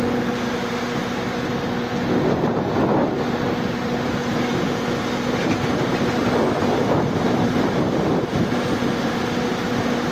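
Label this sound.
excavator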